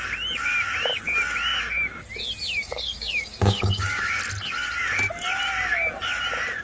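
Birds calling: short whistled chirps that sweep up and down, two or three a second, broken by a brief pause, with one sharp knock about three and a half seconds in.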